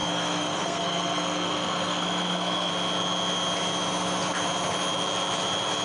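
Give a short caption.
Beko front-loading washing machine on its spin cycle: a steady motor whine and hum.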